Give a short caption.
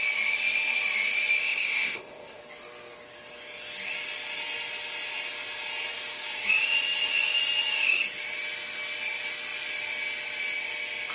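The small motors of a radio-controlled model crane whine as they work the boom and clamshell bucket.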